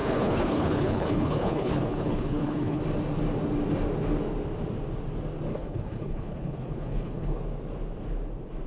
Trains inside the tunnel next to Prague main station